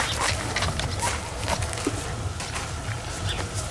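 A heavy draft horse walking on bare, dry dirt as she is led on a rope: a few soft, irregular hoof steps.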